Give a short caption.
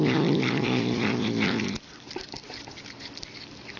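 A cat growling low while it bites and gnaws on a finger: three drawn-out growls.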